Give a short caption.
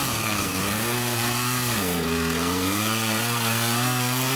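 Gasoline chainsaw running at high revs while cutting through a felled pine log; the engine pitch dips again and again as the chain loads up in the wood and climbs back as it frees.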